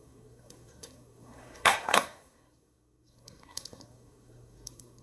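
Hard plastic clicks and clacks from handling a flexible ball-jointed tripod and its phone clamp, with two loud sharp clacks about two seconds in and a few lighter clicks after.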